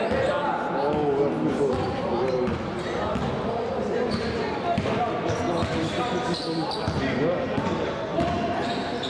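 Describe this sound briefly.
Basketball game sounds echoing through a sports hall: a ball bouncing on the court floor again and again, with players' and spectators' voices calling out.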